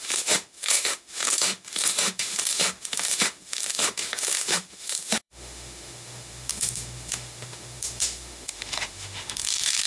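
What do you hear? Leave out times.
Slime being poked, stretched and squeezed by hand, making sticky pops and clicks.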